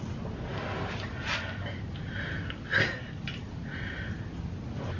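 Several noisy breaths and snorts through nasal breathing masks, with the loudest and sharpest one about three seconds in.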